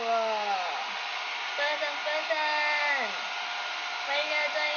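Hand-held electric hair dryer blowing steadily while drying a cat's fur. Over it come three long drawn-out calls, each held level and then falling in pitch at its end.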